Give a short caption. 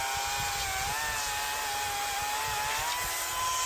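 Parkside PKSA 40-Li A1 cordless dual-battery electric chainsaw running at full power and cutting through a spruce log. Its steady motor whine dips in pitch a few times as the chain bites into the wood and picks back up each time.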